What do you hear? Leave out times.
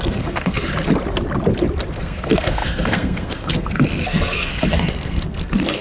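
Wind buffeting the microphone and small waves slapping against the hull of a drifting jetski: a steady low rumble with frequent short knocks.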